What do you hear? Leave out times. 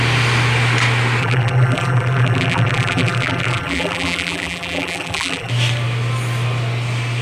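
A steady low hum with background hiss.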